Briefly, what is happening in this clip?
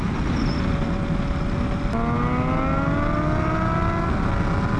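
BMW S1000RR's inline-four engine running at road speed over heavy wind rush.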